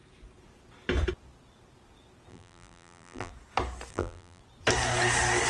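Electric hand mixer given a few short bursts, then switched on about four and a half seconds in and running steadily.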